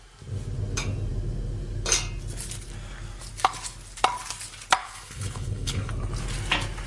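Three sharp metallic clinks with a short ring, a little over half a second apart, over a steady low rumbling drone.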